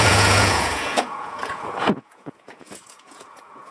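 A 1984 Corvette's Crossfire Injection 350 small-block V8 idling steadily, then stopping suddenly about a second in. A few clicks and knocks follow.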